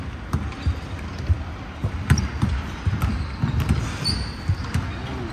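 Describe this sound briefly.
Basketballs bouncing on a hardwood gym floor: irregular dull thuds from dribbling and shots, with a few short high squeaks.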